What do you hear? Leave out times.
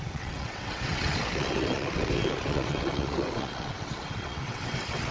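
Street traffic rumbling steadily.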